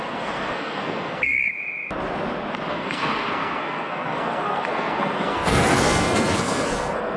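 Ice hockey play heard from a skating referee's helmet camera: skate blades scraping and carving on the ice under a constant rush of air noise, with scattered stick and puck knocks. A brief high tone sounds about a second in, and a loud scraping rush about five and a half seconds in is the loudest moment.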